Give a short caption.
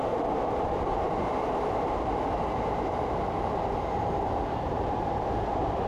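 Train running on the rails.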